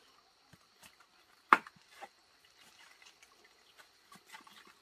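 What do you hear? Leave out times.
Scattered light clicks and knocks.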